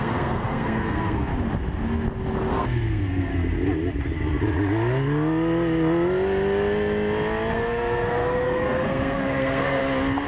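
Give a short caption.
Inline-four sport-bike engine heard from the rider's helmet camera, its pitch climbing in long pulls as it accelerates and falling back as it shifts or slows, several times over, with a steady rush of wind noise underneath.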